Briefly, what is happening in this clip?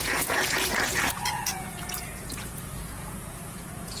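Stone roller scraped back and forth on a flat stone grinding slab (shil-nora), grinding cumin into paste in quick, even strokes.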